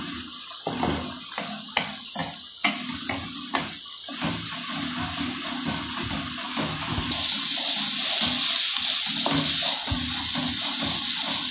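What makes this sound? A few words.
frying food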